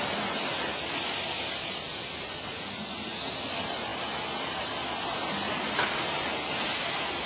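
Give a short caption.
Steady hiss and running noise of bottling-plant machinery in the palletizing and stretch-wrapping area.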